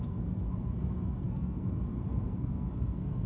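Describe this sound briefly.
Cabin noise of a Boeing 737-900 descending on final approach: a steady rumble of airflow and its CFM56-7B turbofan engines, with a constant low hum and a fainter higher hum on top.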